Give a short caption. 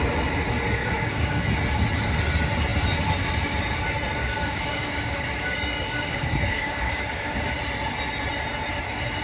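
Amtrak passenger train hauled by a Siemens ACS-64 electric locomotive passing at speed.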